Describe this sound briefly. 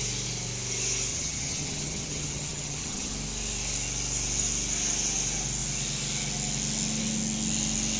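Powered sheep-shearing handpieces running steadily: a motor hum under the high buzzing hiss of the comb and cutter working through fleece.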